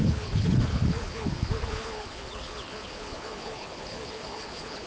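A flying insect buzzing close by, its pitch wavering as it moves, over a steady high chirring of insects. A low rumble dies away in the first two seconds.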